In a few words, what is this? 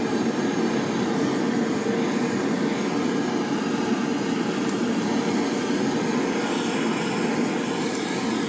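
blowtorch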